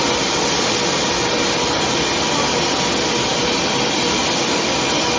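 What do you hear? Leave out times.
Steady, loud jet-like whine and rush of the machinery powering a Boeing 747's landing gear retraction, with several unchanging high tones, as the main gear folds up into the wheel wells.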